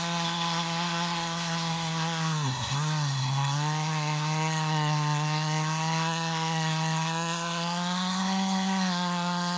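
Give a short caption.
Husqvarna 560 XP 60 cc two-stroke chainsaw running at full throttle while cutting through a large beech trunk.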